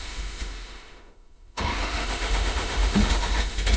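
1949 White Super tow truck's engine being started: it turns over, catches about one and a half seconds in and settles into a steady run.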